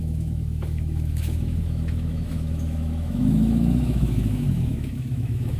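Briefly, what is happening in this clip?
Engine running at a steady speed.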